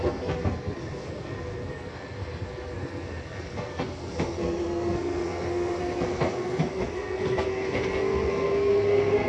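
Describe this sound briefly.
Seibu 2000 series electric train running, heard from inside the car.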